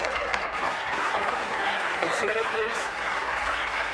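Members of a legislature applauding, with several voices calling out 'hear, hear' over the clapping.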